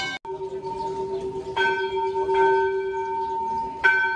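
Hindu temple bells being rung: about three strikes roughly a second apart, each one ringing on in a steady tone that carries through to the next.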